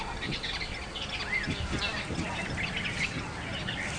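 Wild birds chirping and calling, short scattered notes with one brief arching whistle about one and a half seconds in, over a low steady background.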